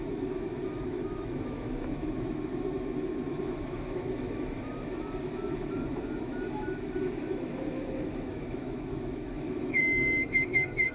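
Steady rush of air around a glider's canopy, with a faint beeping variometer tone that slowly rises in pitch while the glider circles. About ten seconds in, a FLARM collision warning starts: loud, fast beeping at about four beeps a second, the alarm for another glider on a collision course.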